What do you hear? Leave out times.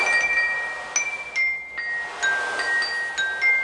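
A shokkin, a tuned set of ceramic rice bowls and teacups, struck with sticks, playing a tune of clear ringing high notes one after another at changing pitches.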